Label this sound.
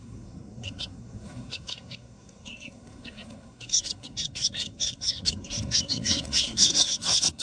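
myna chicks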